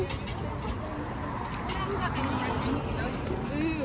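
Steady low rumble of outdoor background noise, with faint voices of people talking.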